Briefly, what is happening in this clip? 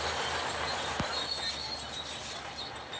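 Heavy earthmoving machinery running, with a steady low engine drone and a metallic grinding clatter.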